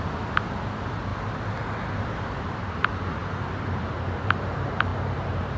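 Outdoor ambience: a steady low hum under a general background hiss, with four short, sharp ticks or chirps at irregular intervals.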